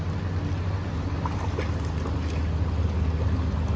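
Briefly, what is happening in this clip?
Trout river running high: a steady rush of water with a strong low rumble.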